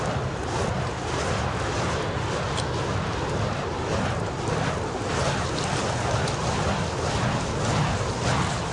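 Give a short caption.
Burning snake fire poi wicks swung through the air, making repeated whooshes over a steady rushing noise.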